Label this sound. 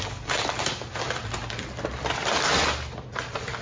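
paper packaging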